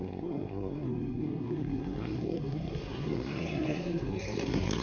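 Underbone racing motorcycle engines revving and changing pitch as the bikes accelerate around a dirt track, several engines overlapping. It gets louder near the end.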